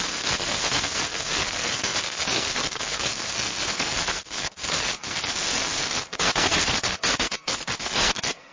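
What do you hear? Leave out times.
Loud crackling static from electrical interference in the camera's audio.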